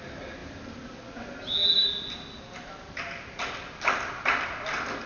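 Volleyball referee's whistle blown once, a short shrill steady tone about two seconds in, followed by rhythmic hand claps ringing in the hall, about two a second, with players' voices.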